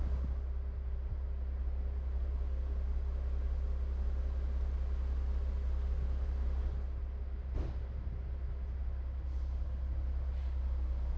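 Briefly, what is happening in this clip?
Diesel engine of a stationary log truck idling steadily.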